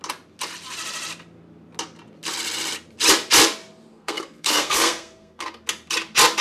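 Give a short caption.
Cordless impact driver driving the recoil starter's mounting bolts into the engine shroud in short bursts.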